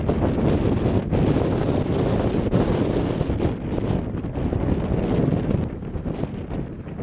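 Wind buffeting the microphone: a loud, gusty rumble with no clear calls standing out.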